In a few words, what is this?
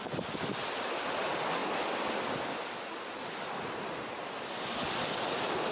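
ocean waves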